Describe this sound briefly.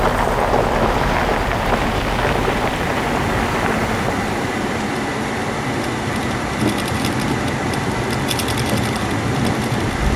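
2006 Subaru Forester SG driving, with steady road and tyre noise.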